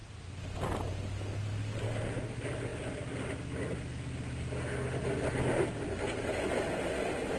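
1997 Chevy 2500 pickup pushing snow with a Boss straight plow blade as it approaches: a steady engine hum from about half a second in, under a rushing, scraping hiss of snow being pushed that grows louder toward the end.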